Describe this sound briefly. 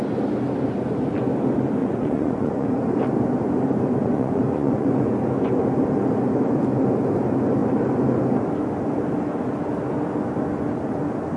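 Steady rumble of a car's engine and road noise heard from inside the moving car.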